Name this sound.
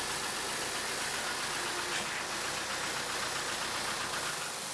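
engine hum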